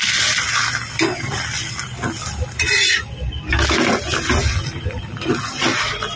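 Oil sizzling under a roti frying on a flat tawa, loudest at the start with another surge about two and a half seconds in, then dying down, while a metal spatula presses and scrapes the roti against the griddle with a few sharp clicks.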